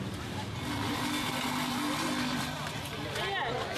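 A motor vehicle passing on the street, its engine hum and road noise swelling to a peak about halfway through and then fading.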